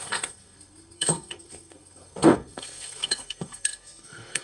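Greasy metal parts of a Hilti TE56 hammer drill's hammer mechanism clinking and knocking together as they are handled on the workbench: a scattering of short sharp clinks, the loudest about halfway through and a quick double clink near the end.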